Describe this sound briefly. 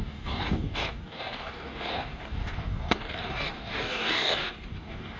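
Radio-controlled rock crawler truck driving over rock: scattered sharp clicks and knocks from the tyres and chassis on stone.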